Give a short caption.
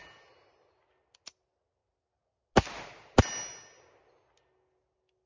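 French Model 1935A pistol in 7.65 mm French Long firing.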